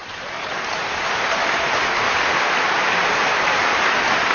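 Crowd applauding: a dense, steady clapping that swells up over the first couple of seconds and then holds.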